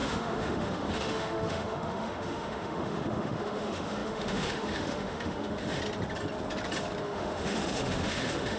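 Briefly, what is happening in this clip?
Cabin sound of a 2016 New Flyer XN40 bus: its Cummins Westport ISL-G natural-gas engine and Allison B400R transmission running steadily under the body noise.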